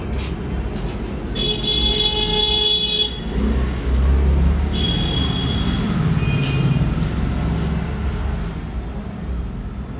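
A vehicle horn honks: one long blast of about a second and a half, two seconds in, then shorter honks a few seconds later, over steady low traffic rumble. Sharp clicks of haircutting scissors snip now and then.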